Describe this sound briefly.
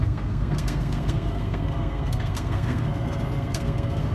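Rubber-tyred automated people mover (Mitsubishi Crystal Mover) running along its guideway, heard from inside the car: a steady low rumble with a constant motor whine of several held tones, and frequent small clicks and rattles.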